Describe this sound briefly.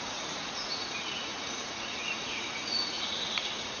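Outdoor nature ambience: insects trill steadily in a very high pitch, broken into short pulses.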